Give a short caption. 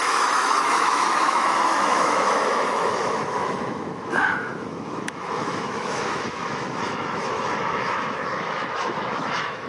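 JetCat 200 gas turbine of a BVM Ultra Bandit model jet, a steady turbine whine and rush as the jet takes off and flies around.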